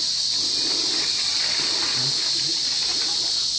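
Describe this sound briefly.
Steady high-pitched drone of insects in the bush.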